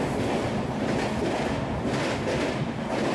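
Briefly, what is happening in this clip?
LHB passenger coach running at speed, heard from its open doorway: a steady rail rumble with a repeated pounding beat from a flat spot worn on one of its wheels.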